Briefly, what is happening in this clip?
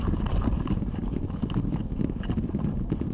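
Wind buffeting the microphone of a bicycle-mounted camera while riding, along with road rumble: a loud, dense, irregular low flutter.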